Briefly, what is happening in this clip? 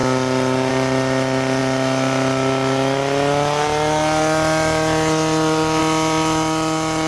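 Portable fire pump's petrol engine running hard at high revs as it draws water from the tank.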